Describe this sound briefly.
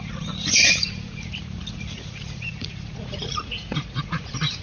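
A troop of gray langurs feeding on fruit on dry ground: scattered rustling and small clicks with faint high squeaks.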